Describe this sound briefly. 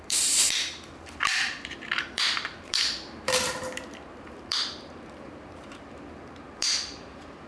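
Long fingernails clicking and prying at the ring pull of an aluminium drink can as it is opened: a dozen or so sharp, separate clicks and taps.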